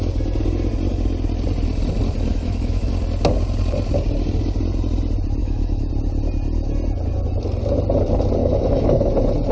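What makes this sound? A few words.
motorcycle engine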